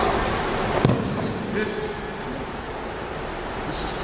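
A single sharp slap about a second in, as a practitioner hits the mat during a pin, over the hum of a large hall and faint voices.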